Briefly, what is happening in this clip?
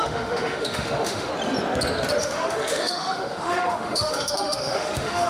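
Basketballs bouncing on a hardwood gym floor over steady spectator chatter, echoing in a large gym.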